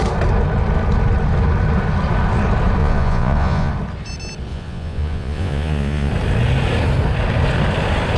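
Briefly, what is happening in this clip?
Wind buffeting the handlebar-mounted camera's microphone, mixed with tyre noise from a road bike rolling on tarmac.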